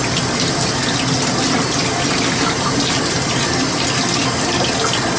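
Water running steadily from a tap into a sink.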